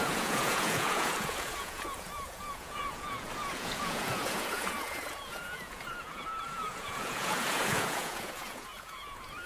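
Waves washing and wind over open water, swelling twice, about a second in and again near the end. Birds give short calls over and over throughout, like distant geese honking.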